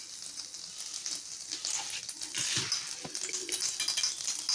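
Batter-coated cauliflower fritter frying in hot oil in a kadai, the oil sizzling and crackling, the crackle getting busier from about one and a half seconds in.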